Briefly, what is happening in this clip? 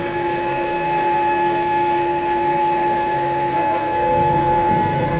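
Stepper motor of a 3D-printed antenna positioner turning the antenna mount at a constant step rate: a steady, high-pitched electrical whine made of several fixed tones.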